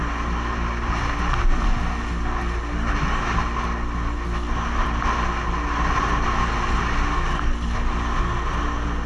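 Wind blasting across an action camera's microphone and water rushing past a vintage Mistral Screamer windsurf board planing through chop in strong gusts, with a sharp knock about one and a half seconds in.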